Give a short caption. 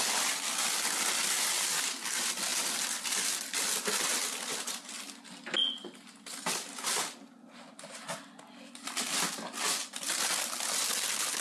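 Crinkly plastic packaging being handled and pushed back into place, in repeated bursts with short pauses.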